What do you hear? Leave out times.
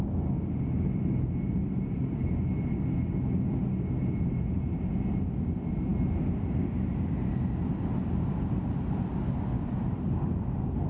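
Cabin running noise inside an N700 series Shinkansen (7000 subseries) travelling at high speed: a steady low rumble of wheels on rail with air noise.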